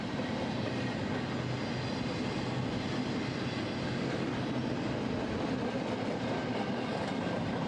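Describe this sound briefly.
Freight cars of a long mixed freight train rolling past: steel wheels running on the rails with a steady, even noise and a low hum through it.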